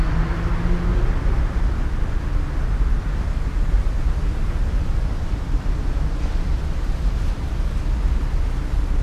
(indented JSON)
{
  "title": "cemetery, shirakawa, tokyo - wooden sticks, moved by wind",
  "date": "2013-11-10 16:59:00",
  "latitude": "35.68",
  "longitude": "139.80",
  "altitude": "6",
  "timezone": "Asia/Tokyo"
}